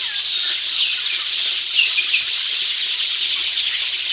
Almeidinha, Guarda, Portugal - Evening Birds
Place: Almeidinha, Guarda, Portugal
Recorder: Olympus LS-P4
Situation:Birds chirping loudly on top of a tree in a portuguese village up north.
Recorded without any windshield, using the built-in 3 microphones of the recorder.